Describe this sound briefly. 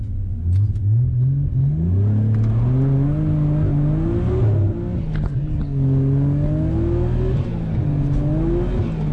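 Nissan Skyline GT-R R32's RB26 twin-turbo straight-six, heard from inside the cabin, accelerating hard through several gears: the revs climb again and again, with a quick drop at each upshift.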